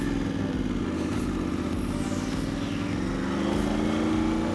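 Motorcycle engine running while riding at low speed, heard from inside the rider's helmet. Its pitch rises about three seconds in as the bike accelerates.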